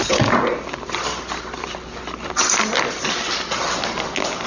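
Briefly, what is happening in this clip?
Plastic bag crinkling as it is handled and cut open with scissors.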